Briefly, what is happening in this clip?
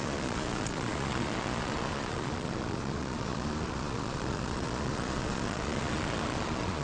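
Steady rush of ocean surf: foamy broken waves washing in and out around the angler's legs in shallow water.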